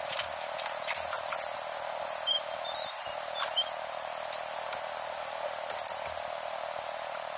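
Small metal screws and nuts clinking and rattling as they are tipped out of a small box onto a work mat and picked over: light, irregular clicks, with one sharper click about five and a half seconds in. A few faint high chirping squeaks sound in between.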